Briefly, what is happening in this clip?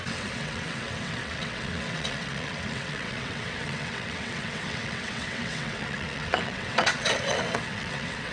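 Cream sauce simmering in a frying pan while it is stirred with a wooden spatula.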